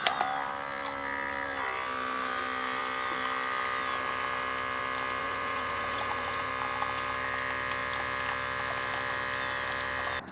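Outin Nano portable electric espresso maker's pump running with a steady hum while brewing a shot. Its tone shifts slightly about one and a half seconds in, and it cuts off suddenly near the end.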